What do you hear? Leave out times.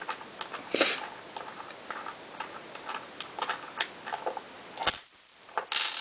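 Small irregular metal clicks and scrapes of a Schlage-style key-in-knob lock being taken apart by hand.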